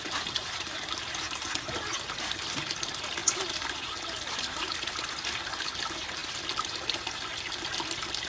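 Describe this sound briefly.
Shallow stream water trickling over rocks, with soft splashing as hands wash in a metal basin of soapy water set in the flow.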